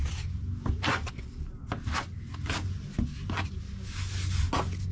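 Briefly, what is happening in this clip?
Hands working risen pide bread dough on a work surface.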